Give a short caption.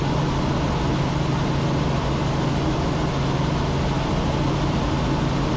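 Light helicopter in steady cruising flight, heard from inside the cabin: loud, unchanging engine and rotor drone with a strong low hum.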